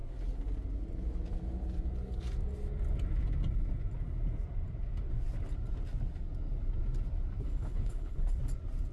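Car driving, heard from inside the cabin: a steady low rumble of engine and road noise, with a few light clicks or rattles near the end.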